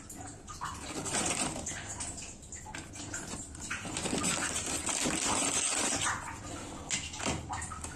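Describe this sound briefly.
Fried gulgule being set down one at a time on a plastic plate by hand.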